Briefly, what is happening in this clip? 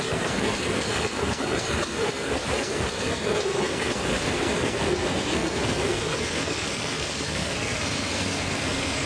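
Freight train cars rolling past, the wheels clacking steadily over the rails.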